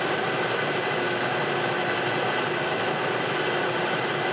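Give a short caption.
Metal lathe running steadily while the tool takes a light facing pass across the face of an arbor press's daisy wheel, cleaning up the beat-up surface.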